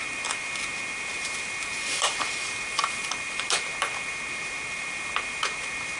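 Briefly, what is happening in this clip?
Cooler Master TPC 812's metal back plate being handled and pressed into place on the back of a motherboard: a dozen or so scattered light clicks and taps as its mounting bolts are pushed through. A faint steady high whine sits underneath.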